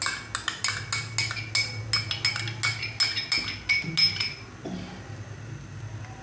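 A metal spoon clinking rapidly against the dishes, about five taps a second, as butter is knocked off it into a non-stick frying pan. The clinks stop after about four and a half seconds, leaving a faint low hum.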